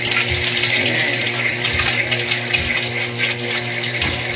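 Breaded chicken frying in hot oil in a pan, a steady sizzle with small crackles and pops.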